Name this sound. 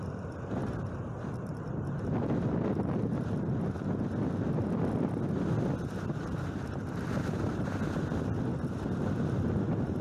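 wind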